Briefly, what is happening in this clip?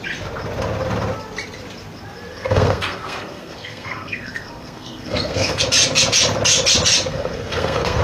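A flock of budgerigars chirping and chattering, with wingbeats as birds flutter and fly between perches.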